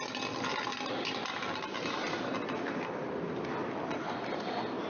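Crowd noise in a busy room: many people talking at once, with scattered sharp clicks throughout.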